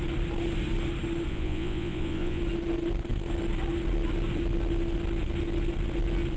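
Cabin noise of a Boeing 787-8 Dreamliner taxiing: a loud, steady hum with one constant drone tone over a low rumble.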